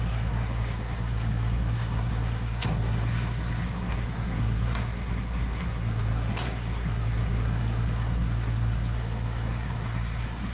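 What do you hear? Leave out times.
Sany SY50U mini excavator's diesel engine running steadily at a constant speed, with a few short knocks and clicks.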